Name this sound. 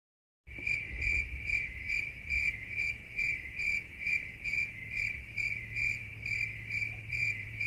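cricket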